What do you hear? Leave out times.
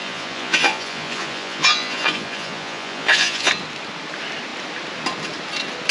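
Metal shovel blade striking and scraping the rocks and burning logs of a stone fire ring as the fire is stirred and raked: a string of irregular sharp clinks.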